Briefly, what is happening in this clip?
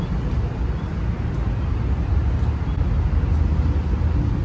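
Outdoor urban ambience: a steady low rumble with no distinct events.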